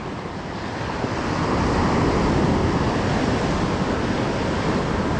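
Ocean surf breaking and washing up the sand of the beach, a steady rush that swells about a second in.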